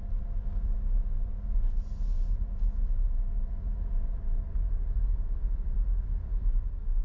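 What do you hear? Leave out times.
Car cabin noise while driving: a steady low rumble of engine and tyres with a faint running hum. A few light clicks sound through it.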